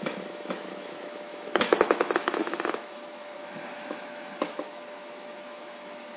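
A rapid run of clicks lasting about a second, about one and a half seconds in, amid scattered single clicks over a faint steady hum.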